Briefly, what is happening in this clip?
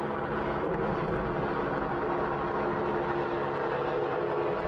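Steady drone of a helicopter's engine and rotor, holding at a constant level with a few held pitches.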